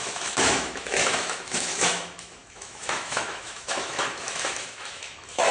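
Cardboard matchboxes handled and set down on a table, a series of irregular knocks and rustles, the sharpest about half a second in.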